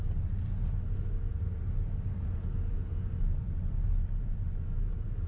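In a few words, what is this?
car road noise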